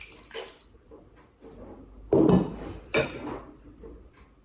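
Thick milk kefir pouring from a glass jar into a fine metal mesh sieve over a ceramic bowl, with soft plops and drips. A little over two and three seconds in come two sharp clinks of glass or metal knocking.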